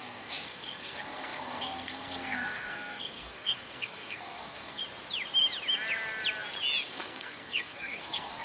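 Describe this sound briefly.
Songbirds at a feeder calling and chattering in short, quick, pitched notes, some in rapid runs, over a steady high-pitched insect drone.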